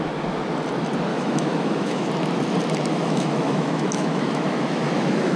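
Steady wash of low surf and wind, an even hiss, with a few faint metallic clicks as pliers work a topwater lure's hooks free from a fish's mouth.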